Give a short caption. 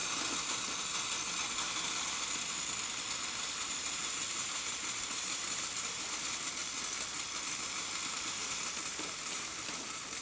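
Refrigerant hissing steadily as it is released in a jet and evaporates.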